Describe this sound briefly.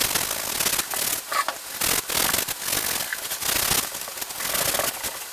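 Electric palm sander running on a wooden cutting board.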